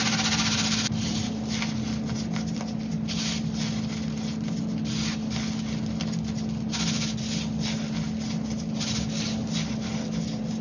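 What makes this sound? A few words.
baking soda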